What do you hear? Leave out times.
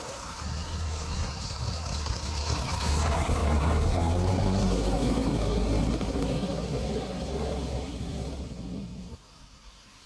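Small two-stroke moped engines.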